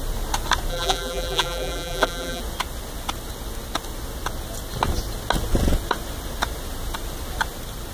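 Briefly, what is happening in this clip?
Male common blackbird pecking at rolled oats in a plastic bowl: irregular sharp clicks of its bill striking the flakes and the bowl.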